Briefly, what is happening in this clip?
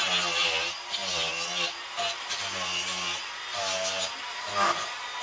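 Electric angle grinder cutting texture into Christmas-tree wood.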